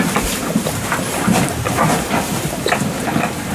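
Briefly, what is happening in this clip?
Livestock guardian dog licking and nibbling at its own fur: irregular wet clicks and soft rustling.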